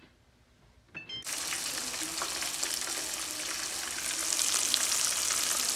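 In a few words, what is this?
frying food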